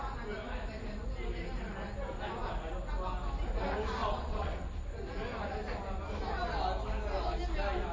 Railway platforms, Train traveling through, Station broadcasting, Sony PCM D50 + Soundman OKM II
桃園縣, 中華民國